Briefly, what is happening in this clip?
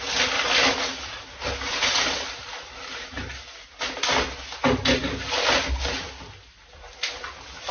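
Clear plastic packaging crinkling and rustling in irregular bursts as a wrapped part is cut open and unwrapped by hand.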